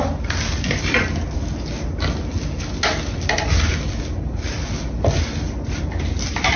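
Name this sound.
plaster application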